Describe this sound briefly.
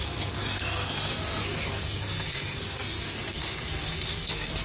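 Egg-coated potato bergedel patties frying in hot oil: a steady sizzle and bubbling.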